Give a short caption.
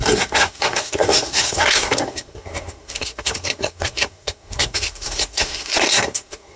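Scissors snipping through a sheet of paper, with paper rustling as it is handled. The snips and rustles come irregularly in short, crisp bursts.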